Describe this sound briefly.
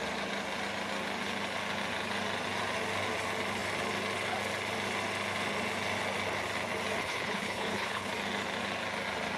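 Clarke 6x4 horizontal metal-cutting bandsaw running steadily: an even electric-motor hum with the blade and wheels turning.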